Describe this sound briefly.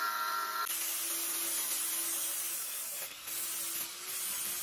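A power tool running with a steady whine.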